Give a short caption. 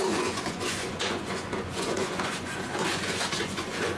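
Irregular rustling, scraping and soft clicks of a small cardboard box being opened by hand and its contents pulled out.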